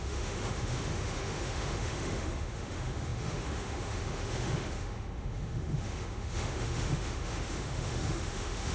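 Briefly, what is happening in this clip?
Heavy rain falling on a car's roof and windshield, heard from inside the cabin: a steady hiss over a low rumble.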